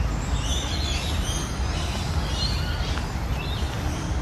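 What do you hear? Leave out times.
Birds chirping, many short overlapping calls, over a steady low rumble.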